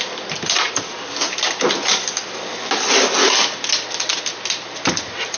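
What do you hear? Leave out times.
Blue tape being peeled off the plastic case of an M3D Micro 3D printer while the printer is handled, giving irregular short rips, crackles and clicks.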